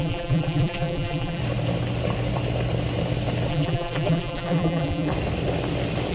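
A saucepan of rice and water at a rolling boil: steady bubbling that swells about half a second in, over a low steady hum.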